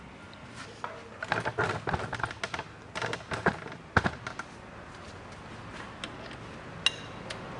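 Steel hand tools clinking and knocking against metal under the car as the lower engine mount bolt is set up to be undone: a flurry of sharp clicks and knocks over a few seconds, then a single ringing metallic clink near the end.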